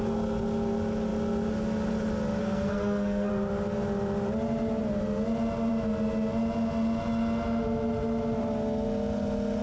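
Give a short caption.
FPV quadcopter's electric motors and propellers whining at a steady pitch.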